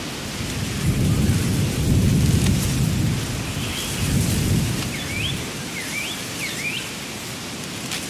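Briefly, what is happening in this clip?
Nature ambience.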